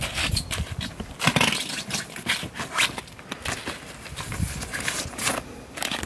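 Irregular rustling and scraping of tent fabric being pulled at the door flap, mixed with crunching steps on wet snow. The loudest scrape comes about one and a half seconds in.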